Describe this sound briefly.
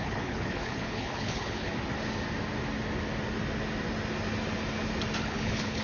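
Steady workshop machinery noise.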